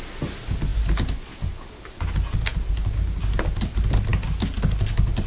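Irregular light clicks and taps, with a low rumble growing heavier about a third of the way in.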